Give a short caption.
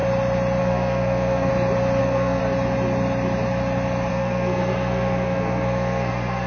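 An engine running steadily, a constant low drone with a high, even whine over it.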